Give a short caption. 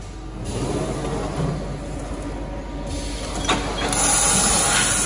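CNC V-groover machine cutting V-grooves into steel sheet.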